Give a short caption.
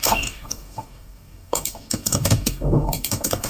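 Typing on a computer keyboard: a few separate key clicks.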